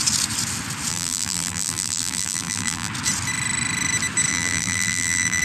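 Handheld metal-detecting pinpointer probe scraping and crackling through frozen soil, snow and straw stubble. About two and a half seconds in, its steady high-pitched alert tone starts and holds, the sign of a metal target right at the probe's tip.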